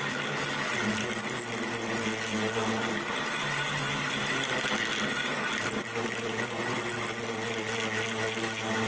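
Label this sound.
lathe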